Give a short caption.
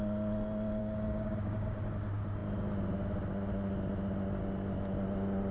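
Triumph superbike engine running at a steady cruise under way.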